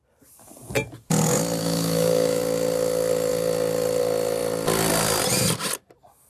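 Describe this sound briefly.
Cordless power tool spinning an 18 mm socket to remove the passenger seat's mounting bolts, in four separate runs with short pauses between: the first and last runs are the longest.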